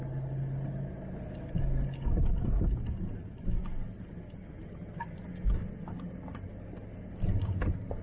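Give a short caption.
Range Rover L322 3.6 TDV8 diesel heard from a dash cam inside the cabin, driving slowly over a rough dirt track.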